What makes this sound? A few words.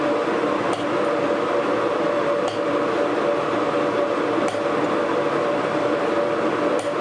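hammer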